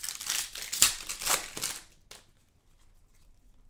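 Foil wrapper of a 2019 Prizm football trading-card pack being torn open and crinkled by hand: dense crackling for about two seconds with one sharp snap about a second in, then only faint rustling.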